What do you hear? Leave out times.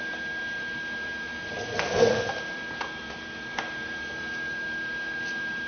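Wire-feed welder laying short tack welds on the steel door skin.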